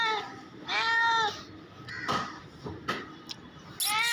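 Tabby cat meowing three times in drawn-out, rising-then-falling calls, the last about four seconds in. There are a couple of short knocks in between.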